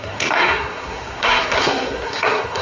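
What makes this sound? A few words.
sewing machine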